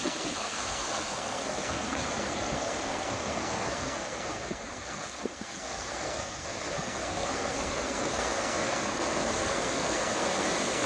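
Hurricane-force wind gusting through palm trees: a steady rushing noise that eases a little about halfway through, then builds again toward the end.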